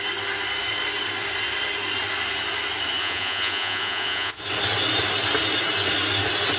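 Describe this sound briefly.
Electric stand mixer running steadily as it mixes and kneads a stiff bread dough, a motor hum with a rough whirring on top.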